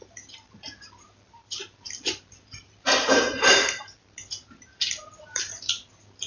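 Two people eating egg chowmein with forks: scattered short smacks and clicks of chewing and of forks on plates, with a louder, longer slurp of noodles about two and a half seconds in.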